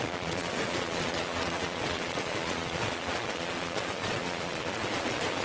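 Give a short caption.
Heavy rain pouring down steadily as a dense, even hiss.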